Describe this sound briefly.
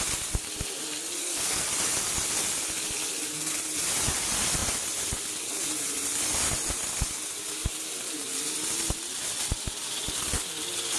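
Upright vacuum cleaner running over carpet, sucking up scattered dry granular debris with a crackling crunch as the particles rattle up into the machine. The motor hum wavers in pitch as the head is pushed back and forth.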